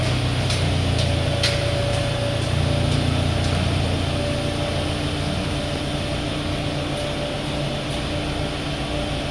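Steady low mechanical hum with a faint higher tone and a few light ticks.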